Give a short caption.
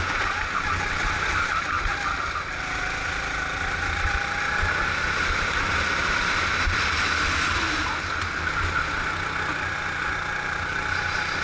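Go-kart engine running at speed around the track, its pitch rising and falling as the kart accelerates and slows for corners, over a heavy low rumble.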